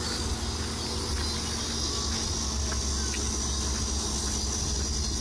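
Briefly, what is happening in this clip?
Insects singing in the bushes.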